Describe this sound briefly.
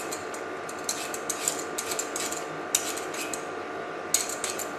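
Hand-held vegetable peeler scraping the skin off a raw potato in quick, irregular strokes.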